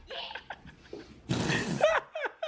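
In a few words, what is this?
laughter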